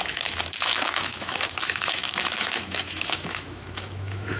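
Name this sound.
foil wrapper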